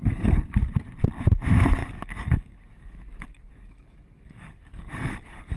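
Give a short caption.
Three bursts of rubbing and knocking on an action camera's housing as it is handled.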